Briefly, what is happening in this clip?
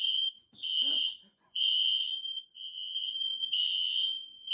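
Home fire alarm system going off, set off by incense smoke in a ceiling smoke detector.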